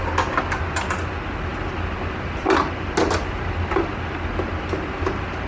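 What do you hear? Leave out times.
Irregular light clicks and knocks of hands working on the plastic and metal fittings of a computer nurse cart during assembly.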